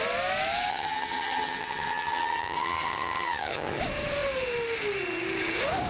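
Racing quadcopter's four brushless motors and three-blade props whining, as picked up by the onboard camera. The pitch rises as the throttle comes up, holds, then drops sharply about three and a half seconds in as the throttle is cut through a flip, and climbs again near the end. A faint high beep repeats about twice a second in the second half.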